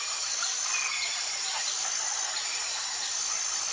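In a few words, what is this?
ambient sounds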